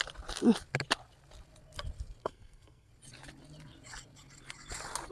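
Dry branches for firewood cracking, snapping and rustling as they are pulled and dragged by hand through undergrowth, with sharp cracks at the start, about a second in, and again near the end. Two short falling vocal sounds are heard, one early and one near the end.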